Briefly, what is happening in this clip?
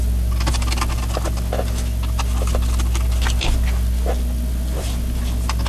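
Hand screwdriver driving small screws into a PC power supply's sheet-steel case.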